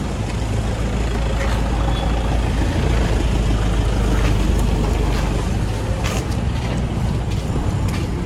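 Wind rumbling on the microphone, strongest in the first half, with a few faint clicks later on.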